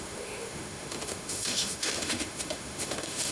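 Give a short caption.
Sheets of printer paper rustling and crinkling under a cat's paws.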